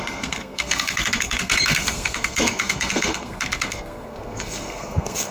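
A computer keyboard key tapped rapidly over and over, from about half a second in for about three seconds, then stopping: a key being hammered during start-up to call up the boot device menu.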